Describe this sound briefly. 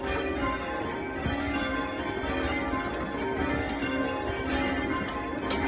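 Peal of church tower bells being rung down: the bells strike over and over in quick, overlapping succession as they are swung lower toward rest.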